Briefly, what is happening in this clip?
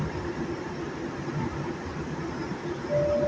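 Jet airliner cabin noise: a steady engine and air drone with a low hum, heard from a window seat in flight and on descent.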